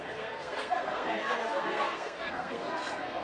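Crowd chatter: many people talking at once in overlapping conversation, with no single voice standing out.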